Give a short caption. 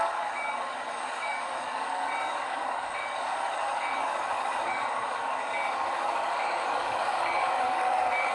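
Sound-equipped HO-scale Southern Pacific GP38-2 model diesel locomotive playing through its onboard speaker.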